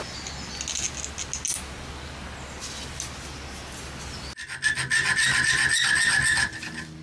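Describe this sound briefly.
A small metal part of an old coal iron rubbed flat on wet abrasive paper: about ten separate scraping strokes with short pauses between them.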